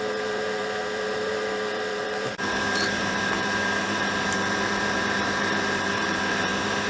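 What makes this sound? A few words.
machine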